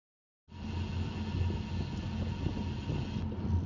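Silence, then about half a second in a sudden steady rush of wind and road noise on a cyclist's action-camera microphone while riding, heavy in the low end; the high hiss thins out near the end.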